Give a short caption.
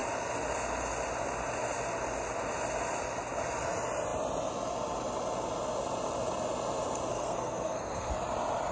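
Propane torch burning with a steady hiss, its flame heating a ball bearing so that it expands enough to slip onto a chilled shaft.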